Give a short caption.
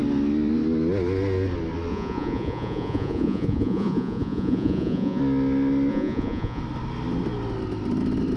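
Dirt bike engine under riding load, revving up and down over and over as the throttle is opened and closed.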